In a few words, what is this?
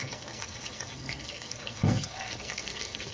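frying oil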